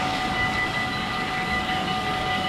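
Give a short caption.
Dutch automatic half-barrier level-crossing bells ringing steadily as a warning while the barriers are down.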